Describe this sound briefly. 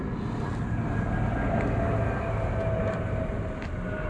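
Steady engine rumble with a whine that slowly and smoothly falls in pitch, as from a passing motor vehicle or aircraft.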